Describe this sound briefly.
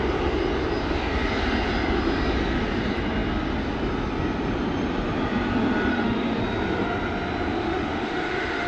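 Airliner engines running at a loud, steady level: a dense rushing noise with several whining tones.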